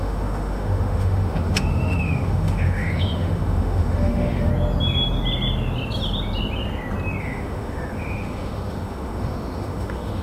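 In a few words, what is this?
bird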